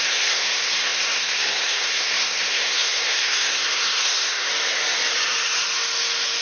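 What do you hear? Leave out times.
Angle grinder with a cup brush scouring rust off a cast iron stove part: a steady, loud grinding hiss over the motor's even hum.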